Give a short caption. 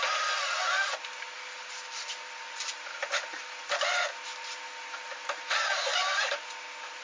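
Cordless drill boring into the rusty sheet steel of a 1963 Chevy C10's door pillar.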